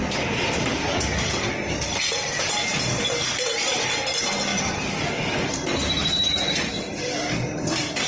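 Factory machinery running steadily on a stainless steel bottle production line, with frequent metallic clinks and clanks throughout and a brief high tone about six seconds in.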